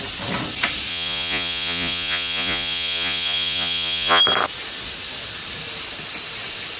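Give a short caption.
Scattered metal clinks and taps of a socket wrench and extension against the parts of a scrapped diesel engine being taken apart, over a steady high hiss.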